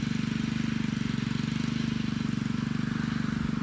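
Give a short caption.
Small gas tiller engine running steadily as it pulls an Earthquake hiller attachment through the soil of a potato row.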